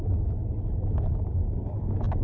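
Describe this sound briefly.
Steady low road and engine rumble picked up by a car's dashcam, with scattered light clicks.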